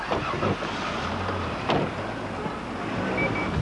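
Street traffic noise with a car engine running close by, and a single sharp knock about two seconds in.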